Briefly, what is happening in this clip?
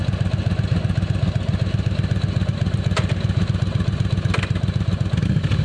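Yamaha V-twin cruiser motorcycle engine running steadily.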